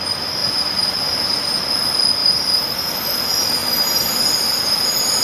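JR Central 300 Series Shinkansen train running into the station platform: a steady rush of wheels on rail and moving air, growing slightly louder as the train comes alongside, with a steady high whine over it.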